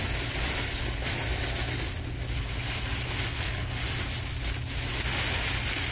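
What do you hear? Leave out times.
Packaging being crinkled and torn open.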